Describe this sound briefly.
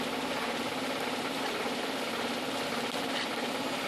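A steady, unchanging machine hum, with a few brief sharp clicks scattered through it.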